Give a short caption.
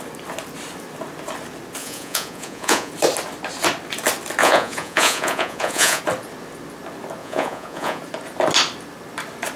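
A dog chewing and tearing at a small cardboard box.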